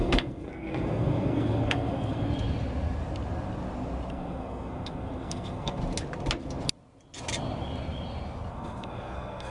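Handling noise of hands and a hand tool working on thin wiring-harness wires: scattered light clicks and rustles over a steady low rumble. The sound drops out briefly about six and a half seconds in.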